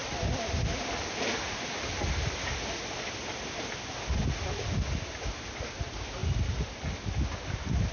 Wind and Bamboo Trees 2
Sound of wind and bamboo trees recorded with my phone.
wind, trees, nature